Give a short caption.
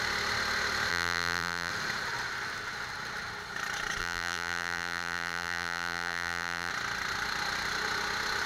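Rental go-kart's small engine running steadily under throttle as the kart laps, heard from a camera mounted on the kart.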